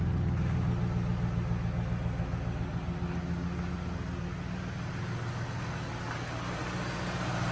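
2003 Mustang SVT Cobra's supercharged 4.6-litre V8 idling steadily after a cold start, with no unusual noises; the engine is stock.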